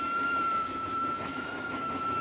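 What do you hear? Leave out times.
Steam train sounds.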